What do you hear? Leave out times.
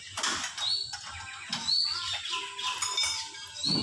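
Birds chirping in short calls, over scattered sharp metallic clicks and knocks from hand tools working under the pickup.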